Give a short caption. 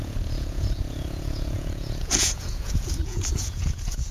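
French bulldog sniffing and snuffling with its nose pushed into the soil of a vole hole.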